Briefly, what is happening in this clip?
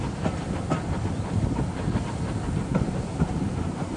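Steam-hauled passenger train heard from a carriage window.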